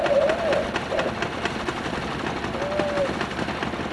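Railroad motorcar (track speeder) running toward the listener along the rails, its small engine giving a steady rapid beat of exhaust putts.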